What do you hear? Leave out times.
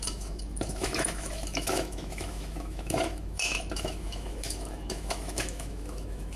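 Stainless steel bowl clinking and knocking as green bajji chillies are handled and turned over in it: a series of irregular light knocks.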